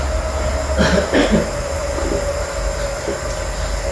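A man drinking a mouthful of beer from a glass, with two short throat sounds of swallowing about a second in, over a faint steady hum.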